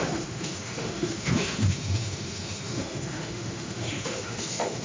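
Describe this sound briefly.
Semi-automatic collapsible box making machine running, with repeated short hisses of air and a few light knocks over a steady hiss of machinery.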